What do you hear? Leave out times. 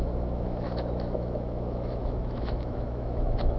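Twigs and sticks crackling and snapping as bald eagles shift about and work the nest material.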